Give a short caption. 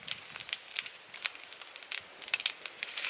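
Dry leaves and small twigs rustling and crinkling as they are handled and laid on a smouldering campfire to get it to catch. A dense, irregular crackle with a couple of brief lulls.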